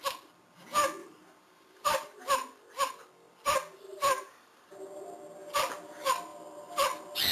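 Italian greyhound barking at a bearded dragon in its glass tank: about ten short, sharp, high-pitched barks at irregular intervals of half a second to a second, the last a little longer.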